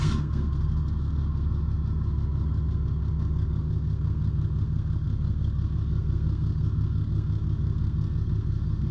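Cummins turbodiesel in a Ram 3500, exhausting through a dual-muffler system, catching after a short noisy burst a little under half a second in, then idling steadily with a low rumble.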